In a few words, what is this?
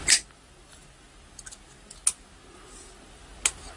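model kit parts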